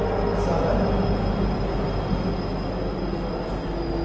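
Steady rumbling background noise with a constant low hum and a faint high-pitched whine underneath.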